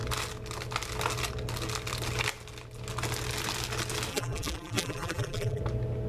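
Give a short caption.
Thin clear plastic cookie wrapper crinkling continuously as it is worked off a plastic tray of cookies, with irregular crackles.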